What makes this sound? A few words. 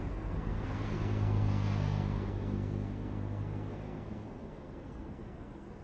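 engine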